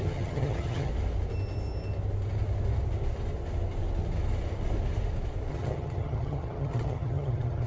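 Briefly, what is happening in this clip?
Alexander Dennis Enviro500 double-deck bus's diesel engine and drivetrain heard from inside the cabin.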